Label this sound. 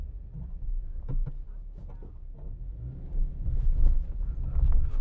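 car engine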